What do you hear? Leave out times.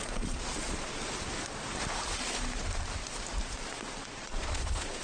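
Dry brush and branches crackling and snapping as people push through dense scrub, a dense patter of small clicks, with jacket fabric rubbing against the camera microphone and a few low handling thumps.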